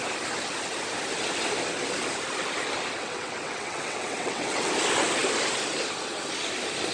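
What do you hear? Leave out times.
Waves breaking on a sandy beach: a steady wash of surf that swells several times as waves come in.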